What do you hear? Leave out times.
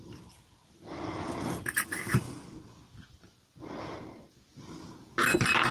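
Small metal chuck parts on a Hilti SID 4-A22 impact driver clicking and scraping as they are worked into place by hand with a steel pick.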